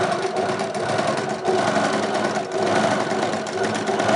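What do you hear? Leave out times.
Sewing machine running steadily, its level swelling and dipping.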